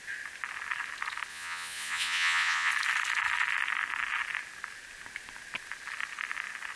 Santa Croce. Seashore.
Recording made with a contact microphone under the sand of the beach
Sorgenti di Aurisina Province of Trieste, Italy